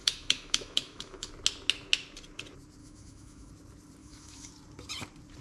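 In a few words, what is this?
spice grinder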